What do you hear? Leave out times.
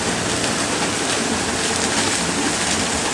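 Steady rushing and splashing of water running down a partly frozen waterfall.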